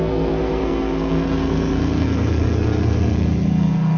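A steady, low, engine-like drone held at one pitch, with a hiss over it.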